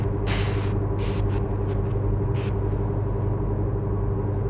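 A steady low mechanical hum with several even tones, and a few faint brief rustles of yarn being worked with a crochet hook.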